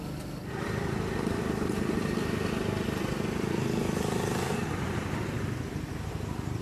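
A motor vehicle passing by: its engine and road noise swell about half a second in, are loudest midway, then fade.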